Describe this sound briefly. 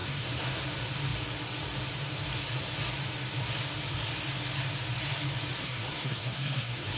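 Cubed chicken, potatoes and carrots sizzling as they fry in a wok, over a steady low hum.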